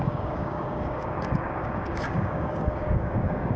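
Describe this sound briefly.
Steady low rumbling noise of wind and handling on a phone microphone carried by a rider on a moving horse, with a few faint irregular thuds.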